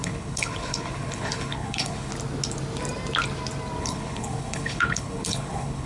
Gouttes d'eau dans la grotte, des enfants discutent autour.
Tech Note : Sony PCM-M10 internal microphones.